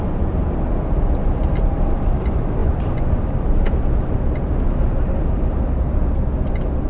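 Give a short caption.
Truck cab at road speed: a steady low engine drone with road noise, heard from inside the cab.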